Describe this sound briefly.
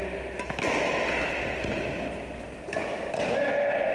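Badminton rally.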